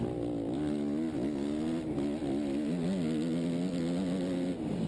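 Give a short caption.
Suzuki RM-Z four-stroke motocross bike engine under race throttle, heard up close. Its pitch climbs and drops again and again as the rider accelerates, changes gear and backs off.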